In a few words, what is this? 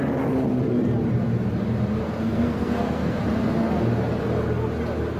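car engine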